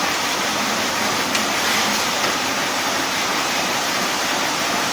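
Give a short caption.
Semi-automatic sleeve shrink-wrapping machine and its PE shrink tunnel running, giving a steady, even blower-like noise with a faint low hum.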